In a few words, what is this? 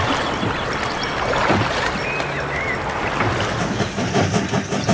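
train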